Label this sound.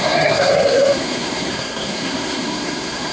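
sheep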